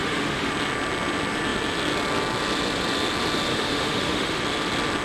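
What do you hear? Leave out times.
Electric motor and propeller of an FPV model plane heard through its onboard camera, running continuously with rushing airflow noise.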